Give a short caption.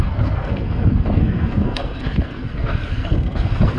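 Wind rushing over an on-board camera's microphone and the rumble of a mountain bike riding over dirt trail.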